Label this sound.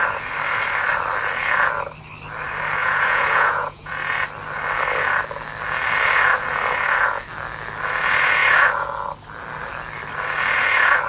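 frog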